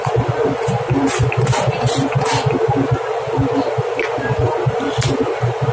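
Small hand-held pump spray bottle hissing out mist in several short separate bursts.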